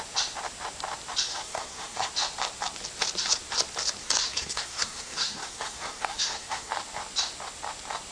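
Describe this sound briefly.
Mini lop rabbit chewing a piece of raw carrot: a faint, quick, steady run of small crisp crunches.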